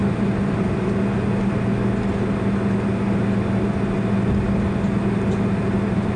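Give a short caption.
Steady cabin drone inside a Boeing 767-300 taxiing after landing, with an even low hum that does not change.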